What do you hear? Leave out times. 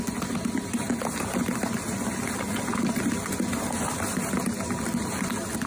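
Electric mochi-making machine kneading steamed glutinous rice.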